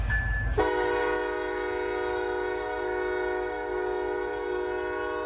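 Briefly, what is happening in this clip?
EMD SD70M-2 diesel locomotive sounding its multi-chime air horn.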